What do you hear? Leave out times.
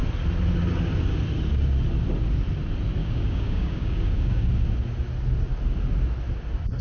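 Steady city street traffic noise from passing cars, a continuous low rumble with no distinct events.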